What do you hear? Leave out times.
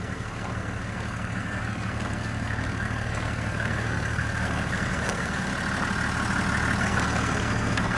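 Toyota Coaster's 1HZ 4.2-litre inline-six diesel idling steadily.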